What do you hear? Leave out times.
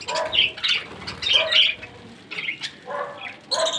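A flock of budgerigars chattering, chirping and squawking while feeding on seed.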